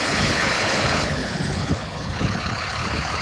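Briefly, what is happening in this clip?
Caterpillar IT28F integrated tool carrier's diesel engine running under throttle as the wheel loader drives and turns on dirt.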